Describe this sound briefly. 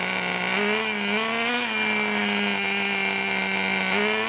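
RC monster truck's small two-stroke engine running at a high steady pitch.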